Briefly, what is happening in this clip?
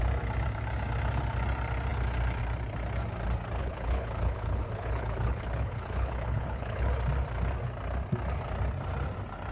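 Diesel engines of a Mahindra 475 DI tractor and a JCB 3DX backhoe loader running as a steady low drone.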